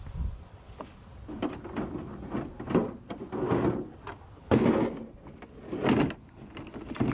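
Junk being handled in a curbside pile: irregular knocks and clatters of plastic and wood as pieces are shifted and a hard plastic tool case is pulled out. The loudest knock comes about four and a half seconds in.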